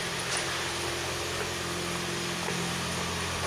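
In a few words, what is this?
mechanical hum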